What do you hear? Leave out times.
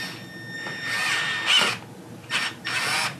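Milwaukee M12 cordless drill-driver running in three short bursts as it drives a fastener into a metal chair frame.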